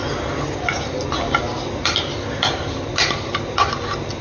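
A spoon clicking faintly and irregularly against a bowl as yogurt and muesli are spooned in and mixed.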